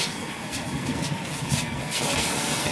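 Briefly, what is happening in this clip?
Kitchen faucet running into a stainless sink, with a few clatters.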